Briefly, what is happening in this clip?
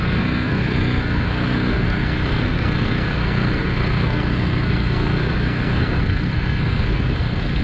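Harbor Freight 13 hp Predator single-cylinder engine on a longtail mud motor running steadily under load, driving a loaded jon boat at cruising speed, with rushing water and wind noise.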